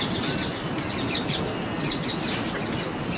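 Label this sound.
bird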